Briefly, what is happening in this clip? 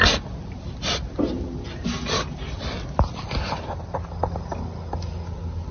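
Pig snuffling at close range: a few sharp snorts and short grunts.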